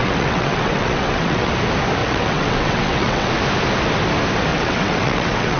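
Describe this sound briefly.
Waves breaking and washing up a sandy beach.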